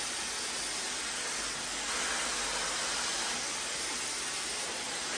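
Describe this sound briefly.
Hand-held hair dryer with a concentrator nozzle switched on and running steadily at full blow, a rush of air with a thin high whine on top, as a section of hair is blow-dried straight over a round brush.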